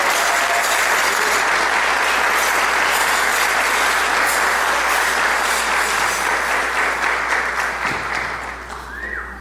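Audience applauding: a dense, steady wash of many hands clapping that fades away over the last few seconds.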